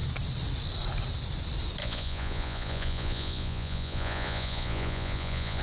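Steady chorus of insects buzzing high, pulsing slowly, over a low rumble, with a single sharp click about one and a half seconds in.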